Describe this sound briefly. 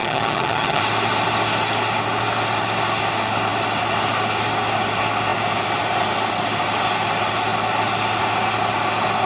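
Self-propelled forage harvester running under load as it cuts and chops maize for silage.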